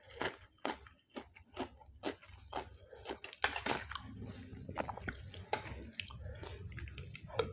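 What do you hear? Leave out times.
A person chewing and crunching mouthfuls of rice noodles and raw vegetables close to the microphone, with irregular sharp clicks of a spoon and fork against a stainless steel tray.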